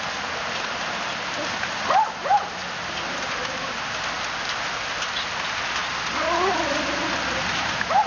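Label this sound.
rain, dog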